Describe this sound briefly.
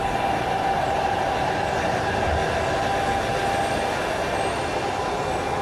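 Handheld hair dryer running on a steady note over the rush of its air, blown across a freshly spray-painted car bonnet to dry the top coat.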